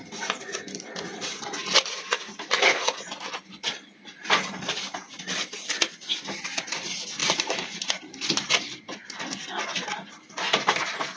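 Fresh edana (wild cinnamon) leaves being crumpled and pushed hard into the mouths of green bamboo tubes to seal them, giving an irregular crackling and rustling.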